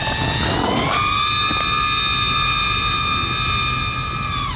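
FPV quadcopter's motors and propellers whining steadily. The pitch steps up about a second in and holds, then drops steeply near the end as the throttle is cut for a skydive-style drop.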